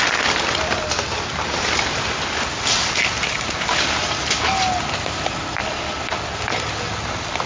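A small wood fire crackling under a cooking pot, with scattered sharp pops and ticks, while a coconut-shell ladle stirs and scrapes through a simmering vegetable stew.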